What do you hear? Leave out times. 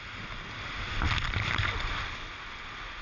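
Whitewater rushing around an inflatable raft, growing louder.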